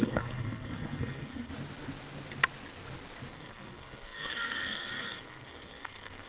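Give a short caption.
Scuba diver breathing through a regulator underwater: three short hissing inhalations through the demand valve, with bursts of low bubbling exhaust bubbles between them.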